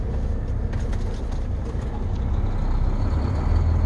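Steady low rumble of a semi truck's diesel engine and road noise heard inside the cab while driving, growing a little louder near the end.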